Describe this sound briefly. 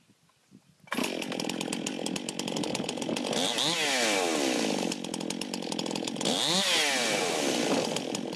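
Stihl MS 261 chainsaw with a modified muffler.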